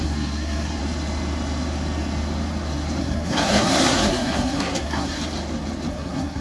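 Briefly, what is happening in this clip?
Hyundai crawler excavator's diesel engine running steadily as it digs and loads a tipper truck.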